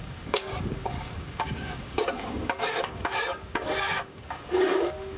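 A metal spoon or ladle scraping and knocking against a large metal cooking pot in a run of uneven strokes. Several strokes leave a short metallic ring, while rice is spread into biryani layers.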